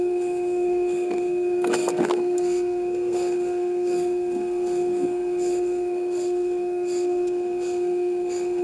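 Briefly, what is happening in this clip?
A steady hum at one unchanging pitch, with faint, evenly spaced ticks above it.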